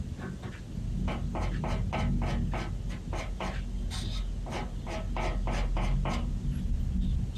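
Pastel pencil scratching on Pastelmat paper in a run of short, quick strokes, about four a second, starting about a second in and stopping near the end: flicking in fine hairs.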